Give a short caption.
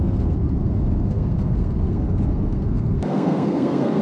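Aircraft noise across several shots of an RAF Voyager tanker. First a steady hum with two held tones beside the parked aircraft.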